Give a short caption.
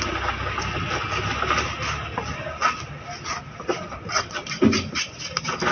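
Long fish-cutting knife slicing through pomfret and scraping and knocking on a wooden chopping block: a run of short, sharp knocks and scrapes.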